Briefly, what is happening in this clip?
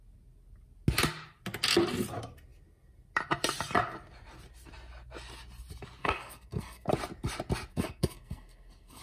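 Hands handling a foam lance and its plastic bottle on a hard countertop.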